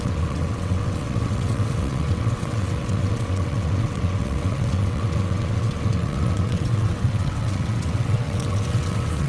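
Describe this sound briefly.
Sapphire Scientific cleaning machine and its diesel water heater running with a steady low hum and a few constant tones, while hot water gushes from the outlet hose and splashes onto the pavement.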